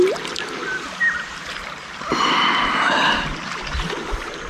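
A small barbel being brought in on a float rod: light water splashing and dripping at the surface, with about a second of whirring spinning-reel retrieve a little over two seconds in.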